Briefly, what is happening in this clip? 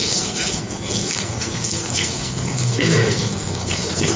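Tissue rubbing and rustling against a kitten's face and fur as its eyes are wiped clean, a run of short scratchy swishes over a faint hum.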